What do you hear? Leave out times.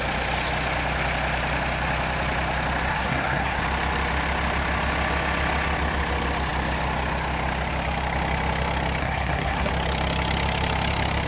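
New Holland 480 tractor's three-cylinder diesel engine running steadily at a constant speed, driving a hitched thresher.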